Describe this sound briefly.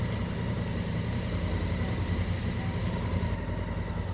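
Honda Africa Twin's parallel-twin engine idling steadily.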